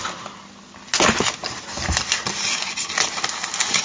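Cardboard shipping box and its packing handled and torn open by hand, quietly, with a louder rustle about a second in and faint rustling after it.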